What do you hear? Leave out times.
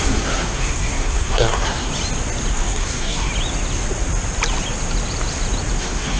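Lake water lapping and sloshing softly around a float tube as it moves, with a few brief light splashes scattered through and a faint steady high hum underneath.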